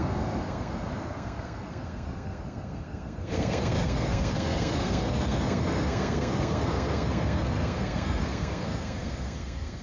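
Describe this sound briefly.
Ocean surf from a large swell, waves breaking and foam washing up the sand in a steady rush.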